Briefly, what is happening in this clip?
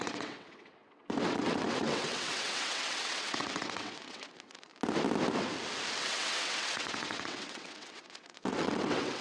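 A 178-shot, 1.25-inch consumer fireworks cake firing.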